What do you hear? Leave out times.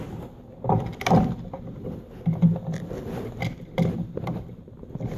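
Small clicks, taps and rustles of pliers and hands bending copper wire ends around a wall switch's screw terminals.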